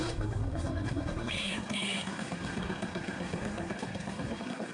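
Motor scooter engine idling with a steady, rapid putter. Two short high beeps sound about one and a half seconds in.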